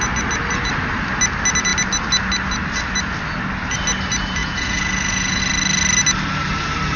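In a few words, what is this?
pinpointer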